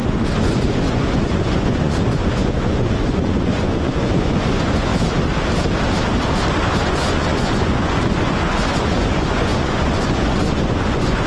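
Steady road and wind noise from a moving Tesla Model Y Long Range: an even rumble of tyres and air with no engine note, the car being fully electric.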